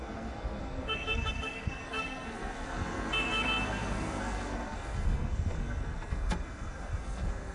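Rumbling traffic noise fading in, with short horn toots in quick runs about half a second in and again near the middle, and a couple of sharp clicks later on.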